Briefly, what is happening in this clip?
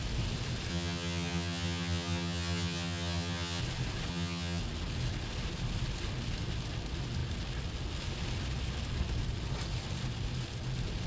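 Inside a car driving on a rain-soaked road: a steady low rumble of engine and tyres with a hiss of wet-road noise.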